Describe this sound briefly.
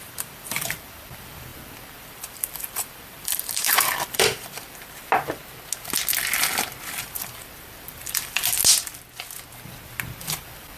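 Old slime being stretched, squished and folded together by hand, giving irregular sticky crackles and pops.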